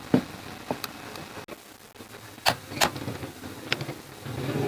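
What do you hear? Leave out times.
A wood chisel struck by hand to cut a mortise into a turned wooden bed leg.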